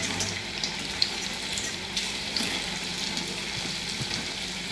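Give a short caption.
Chilli bajji (battered green-chilli fritters) deep-frying in hot oil in a kadai: a steady sizzle, with a few light clinks of a wire skimmer turning them in the pan.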